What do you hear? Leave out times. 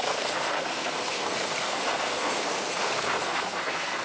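Eurocopter EC135 twin-turbine helicopter taking off and flying low overhead: a loud, steady din of turbine whine and rotor noise.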